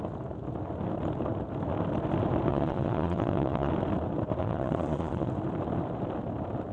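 Steady wind rumbling on the microphone across an open tidal flat.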